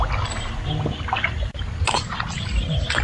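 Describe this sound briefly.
Shallow water sloshing and splashing in small, irregular bursts over a low rumble.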